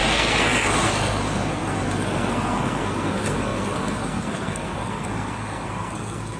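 A road vehicle passing close by, its tyre and engine noise loudest about a second in and then fading away over the following seconds.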